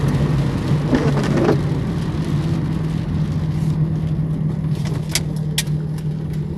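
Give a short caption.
A car's engine and road noise heard from inside the cabin: a steady low hum.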